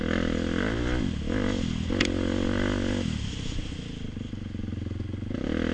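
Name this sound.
dirt bike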